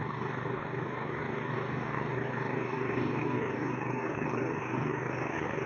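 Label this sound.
rotary tiller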